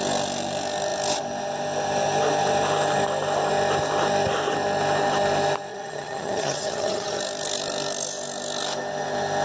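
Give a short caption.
Slipper edge-grinding machine running: its motor hums steadily while foam flip-flop soles are pressed against the spinning wheel, adding a rough grinding hiss that comes and goes as each sole is worked.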